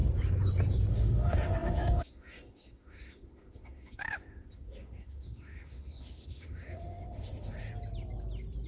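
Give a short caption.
Wild birds calling across a wetland: many short chirps and calls from several birds over a low steady rumble.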